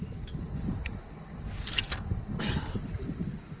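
Wind buffeting the microphone in a steady low rumble, with a few short splashing sounds of water at the kayak about two to three seconds in.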